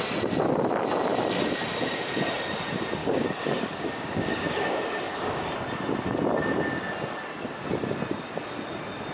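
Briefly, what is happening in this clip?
Boeing 777-300ER's twin GE90 turbofans on final approach over the runway: a steady high whine over a rushing roar.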